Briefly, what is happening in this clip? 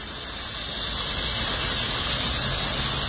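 Pickup truck with a brine-spraying tank driving slowly past on wet pavement.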